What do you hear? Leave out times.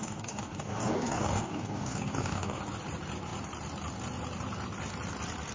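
1974 Nissan Skyline drag car's engine.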